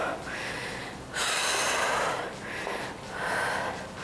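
A woman breathing hard after a set of exercise: three heavy, noisy breaths, the longest and loudest about one and a half seconds in.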